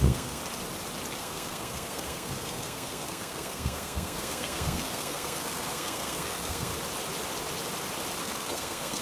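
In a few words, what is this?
thunderstorm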